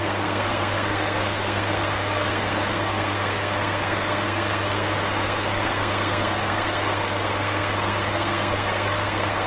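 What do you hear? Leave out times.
Electric fans running with a steady hum and an even rush of air.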